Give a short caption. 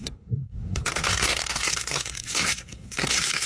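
Slime being squeezed and worked by hand, giving crackling, crinkling and popping sounds. The sound comes in several long bursts with short gaps between them.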